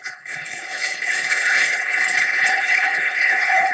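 Audience applauding, building up over the first half-second, then steady, and cut off suddenly at the end.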